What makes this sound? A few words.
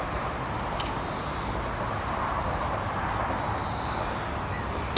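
car door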